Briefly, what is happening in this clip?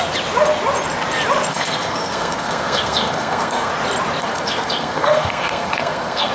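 Bird-dog puppies barking and yipping in play.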